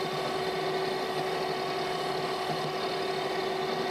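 Metal lathe running with a steady motor whine, spinning a brass flywheel blank while a cutting tool takes a very light cut across its face.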